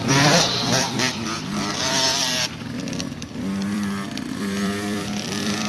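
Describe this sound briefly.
Several small kids' pit bikes racing, their little single-cylinder engines revving up and dropping back as they shift and roll off for corners.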